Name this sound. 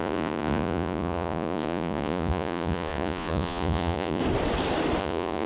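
ocean waves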